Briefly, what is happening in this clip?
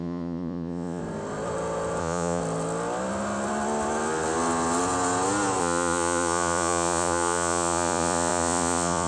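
Onboard sound of racing superbikes at speed.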